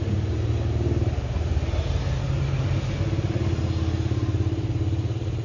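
A small engine idling steadily, a low rumble with a fast even pulse.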